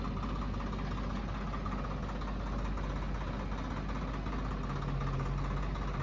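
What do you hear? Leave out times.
Diesel engines running steadily with a knocking clatter: a JCB 3DX backhoe loader working its arm and bucket as it loads mud into a tractor trolley, with the tractor's engine idling alongside.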